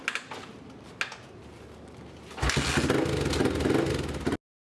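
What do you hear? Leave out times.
Single-cylinder Honda 600 cc four-stroke dirt bike engine, built up to about 625 cc with an oversized piston, valves and a special cam, being kick-started: a few clicks and clanks from the kickstarter and bike.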